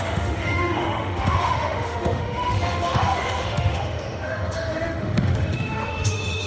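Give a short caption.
A basketball bouncing on a hardwood gym floor during play, with players' and spectators' voices echoing through a large hall.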